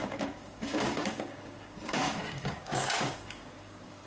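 Electric pressure cooker's lid being set on the pot and twisted into its locked position: a handful of plastic-and-metal clunks and scrapes, the loudest about two seconds in, then quieter handling.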